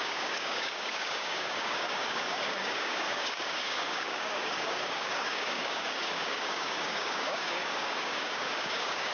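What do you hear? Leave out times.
Fast river water rushing over a shallow stony bed in a steady, even rush.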